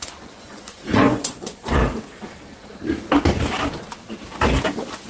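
A few short animal calls at irregular intervals, the loudest about a second in.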